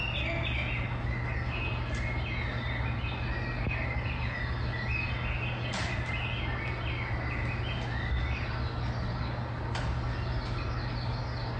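Looped field recording of birdsong, many short chirps and warbles, played back over a steady low hum. A few sharp clicks sound from the tape gear.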